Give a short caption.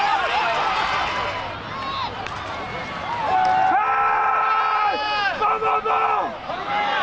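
Football game crowd in the stands, many voices shouting and cheering over one another.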